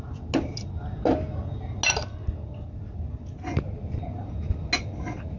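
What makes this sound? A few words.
cooking pot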